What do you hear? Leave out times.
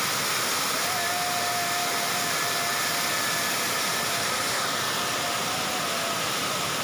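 Waterfall rushing steadily over rock ledges, with a few long, level tones held over the water noise.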